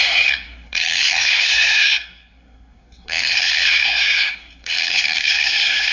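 Red-tailed black cockatoo screeching: four loud calls, the first short and the other three each more than a second long, with brief pauses between them.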